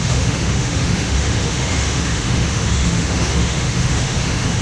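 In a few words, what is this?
splash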